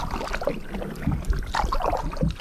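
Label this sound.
kayak paddle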